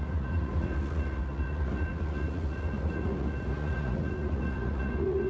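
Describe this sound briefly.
A train rolling past with a heavy, fast-pulsing rumble of wheels on rail, and high-pitched wheel squeal coming and going.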